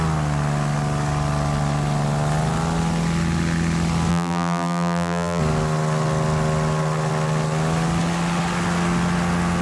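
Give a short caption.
Airboat's 30 hp Loncin engine and propeller running under way, revs rising and falling with the throttle in several surges.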